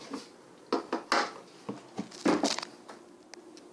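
Knocks and clatter of a small gray project box (an ultrasonic jump meter) and its cable being handled and set down on a tiled floor. Several sharp knocks, the loudest about a second in and again about a second later, over a faint steady hum.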